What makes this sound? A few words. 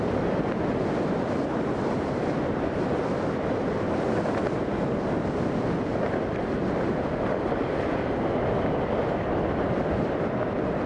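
wind noise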